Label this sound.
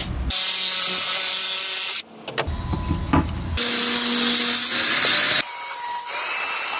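power tool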